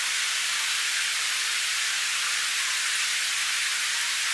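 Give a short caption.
Rain falling steadily as an even, high-pitched hiss, with little low rumble and no separate drops or thunder standing out.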